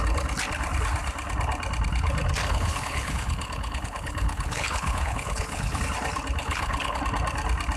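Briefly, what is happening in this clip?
Small boat engine running steadily at low revs aboard an outrigger fishing boat.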